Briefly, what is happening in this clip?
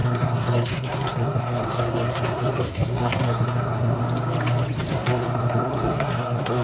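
Electrolux top-load washing machine agitating a load of towels in water: a steady motor hum with water sloshing.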